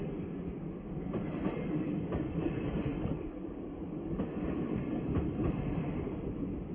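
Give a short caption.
Train wagons and passenger coaches rolling past at close range: a steady rumble of steel wheels on the rails with clickety-clack.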